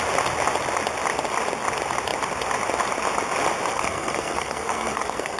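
Audience applauding, many hands clapping at once, with a voice calling out near the end.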